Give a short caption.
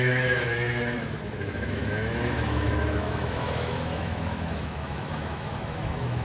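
A motor scooter passing close by.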